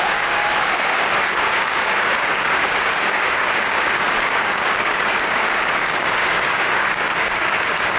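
Audience applauding, a steady, dense clapping that starts at once.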